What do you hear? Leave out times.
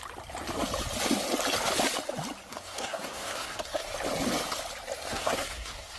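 A big hooked rohu thrashing in shallow water, splashing and throwing spray without letup as it is hauled onto a muddy bank, with sharp slaps of water here and there.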